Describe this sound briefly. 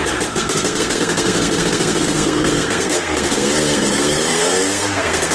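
Honda CR500's 497 cc two-stroke single, fitted with an FMF Gnarly pipe and Powercore 2 silencer, being revved on a chassis dyno.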